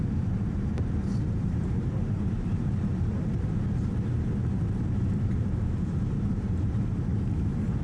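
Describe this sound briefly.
Steady loud rumble of cabin noise inside a Boeing 787 Dreamliner: engine and airflow noise with a low hum.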